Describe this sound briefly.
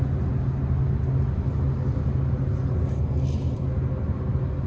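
Steady low rumble inside a carriage of the Sunrise Express sleeper train.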